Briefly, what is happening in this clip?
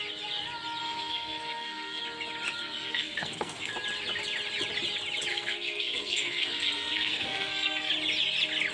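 A flock of young Javanese kampung chickens, about six weeks old, peeping and cheeping continuously with some clucks mixed in.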